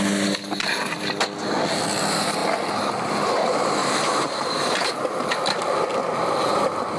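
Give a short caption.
Skateboard wheels rolling on concrete, a continuous rough rumble, broken by repeated sharp clacks of the board striking the ground.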